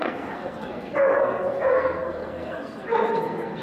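A dog barking four times in two pairs, short and fairly high-pitched.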